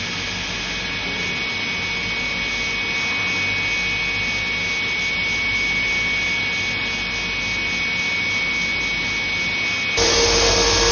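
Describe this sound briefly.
Haas Multigrind CB CNC grinding machine running, its grinding wheel grinding the teeth of a hob cutter: a steady grinding noise.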